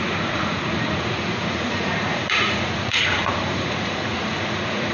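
Spoon knocking against a serving bowl three times in quick succession about halfway through, while boiled chickpeas and vegetables are stirred, over a steady background hum.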